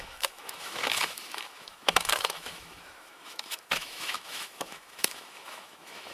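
Hatchet chopping into a small tree's wood: about five or six sharp, irregularly spaced strikes, two of them close together about two seconds in, with rustling from the shaken branches between blows.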